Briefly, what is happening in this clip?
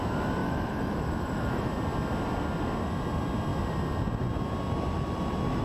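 Onboard sound of an FMS 1450mm P-51 Mustang foam RC warbird in flight: its electric brushless motor and propeller whine over a heavy rush of air on the microphone.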